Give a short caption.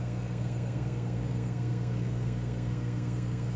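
50 W CO2 laser engraver running its job with its cooling and exhaust equipment on: a steady low electrical hum with a few faint steady higher tones.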